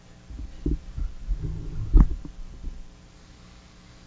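A run of dull low thumps and bumps, with one sharp knock about two seconds in, typical of a microphone being handled or moved close up.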